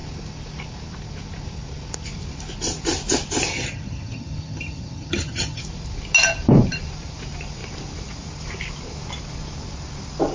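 Someone eating noodles from a porcelain bowl with chopsticks: short eating noises and clinks of chopsticks and bowl. A little past halfway comes the loudest sound, a ringing ceramic clink and a thud. Near the end there are a few quick sips from a small bowl.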